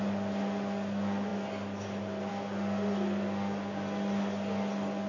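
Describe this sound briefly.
A steady low electrical hum, like a machine's electric motor running.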